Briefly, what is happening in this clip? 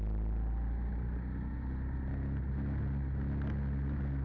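Go-kart engine heard from onboard at racing speed, loud and steady under heavy low rumble.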